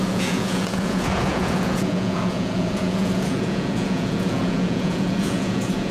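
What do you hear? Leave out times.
Steady low hum of running kitchen equipment.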